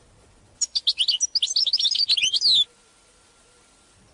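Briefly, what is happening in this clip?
European goldfinch singing.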